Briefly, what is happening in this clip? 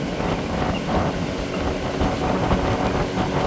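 Motorboat running at speed: a steady engine hum under the rush of wind and water.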